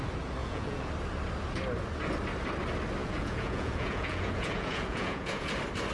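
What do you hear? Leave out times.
A vehicle driving across a steel bridge: a steady rumble with irregular rattles and knocks from the vehicle and the bridge deck.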